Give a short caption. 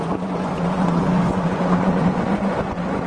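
Skeeter bass boat's outboard motor running at a steady pitch while underway.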